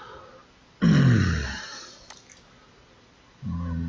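A man's short breathy sigh-like vocal sound, falling in pitch and fading, about a second in; a single computer mouse click a little past halfway, starting the video player; and a brief hummed 'um' near the end.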